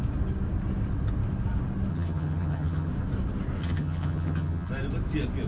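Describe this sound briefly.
Engine of a safari tour vehicle running steadily as it drives slowly, a low, even hum with road noise, heard from inside the cabin.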